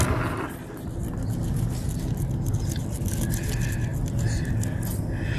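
A fillet knife cutting into a walleye along the spine, behind the gill plate. It makes a faint, scratchy rasping as the blade works through scales, skin and flesh against the backbone.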